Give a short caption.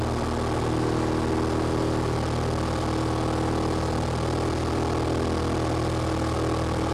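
A light single-engine propeller plane's piston engine running steadily at high power through the takeoff run and climb-out, heard from inside the cockpit.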